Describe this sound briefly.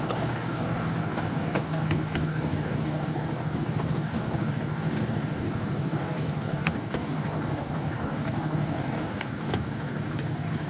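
Engine of a 0-4-4 diesel-hydraulic miniature locomotive running steadily as it hauls the train along the track, with scattered sharp clicks from the wheels on the rails.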